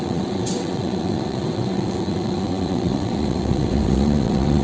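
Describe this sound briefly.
Hong Kong Light Rail Phase I car running between stops, heard from inside the passenger cabin.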